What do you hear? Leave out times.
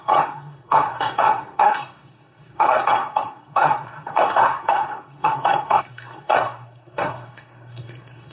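Two metal forks tossing fettuccine in a glass bowl to coat it in butter and grated Parmigiano-Reggiano.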